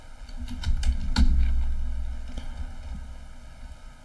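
A few sharp clicks of typing on a computer keyboard, the loudest about one and a half seconds in, over a low rumble that fades away.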